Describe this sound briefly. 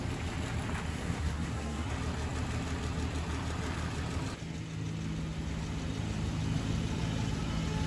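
A motor vehicle's engine running steadily with a low hum.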